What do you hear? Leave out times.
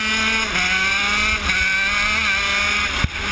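Honda CR80 two-stroke engine of a shifter kart at racing speed, heard onboard, revving up and falling back over and over as the kart is driven through the corners, with a few brief dips where the throttle is lifted.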